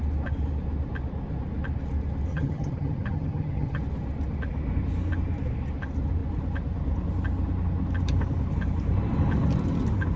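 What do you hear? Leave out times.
Steady low rumble of a truck's engine idling, heard from inside the cab.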